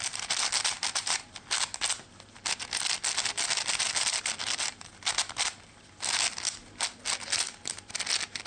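Plastic MF5S 5x5 speed cube being turned fast by hand, its layers clicking and clattering. The clicking comes in three runs, separated by short pauses about three and five seconds in.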